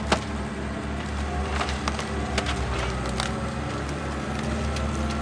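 Trom 8x8 all-terrain vehicle's Kubota V2403 diesel engine running steadily as it pushes through forest, with repeated cracks and snaps of branches and small trees breaking under it.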